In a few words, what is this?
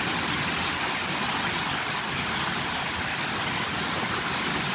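freight train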